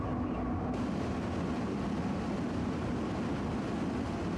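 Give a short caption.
Tour boat under way: a steady engine drone mixed with the rush of wash and wind.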